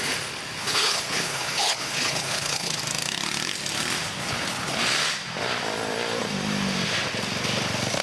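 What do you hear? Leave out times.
Engines of off-road race machines running and revving, with a thick noisy rasp throughout.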